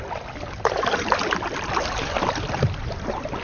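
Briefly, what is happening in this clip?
A double-bladed kayak paddle dipping and splashing in the water as a Pelican Catch 120 fishing kayak is paddled.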